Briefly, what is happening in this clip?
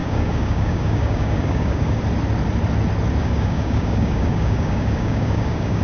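Semi-truck running down the road, heard from inside the cab: a steady rushing road noise over a low engine hum.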